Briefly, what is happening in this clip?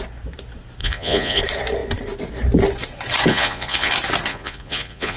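A sheet of origami paper rustling and crinkling as it is folded and creased by hand.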